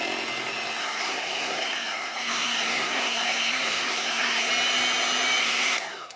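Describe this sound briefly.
Electric hand mixer whining steadily as its beaters whip cream cheese and sugar in a stainless steel bowl until smooth. It runs in three long spells.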